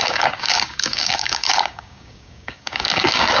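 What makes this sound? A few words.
plastic bag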